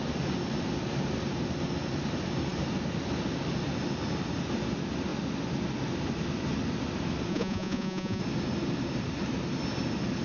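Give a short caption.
Floatplane's engine and propeller running steadily and loudly.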